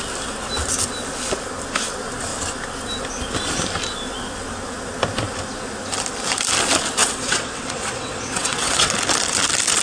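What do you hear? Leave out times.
Honeybees buzzing steadily around an opened hive.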